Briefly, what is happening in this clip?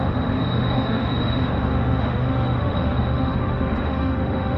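CN eastbound freight train rolling steadily past, its wagons making a continuous rumble with a thin high-pitched steady squeal over it.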